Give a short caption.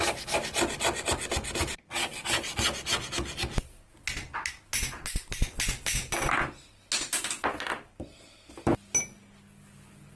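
Hand-held razor-blade scraper scraping caked dirt and rust off a metal bar in quick repeated strokes.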